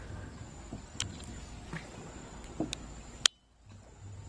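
Small rowed boat gliding through the water: soft splashing from the oars with a few sharp knocks, the loudest about three and a half seconds in, followed by a brief dropout.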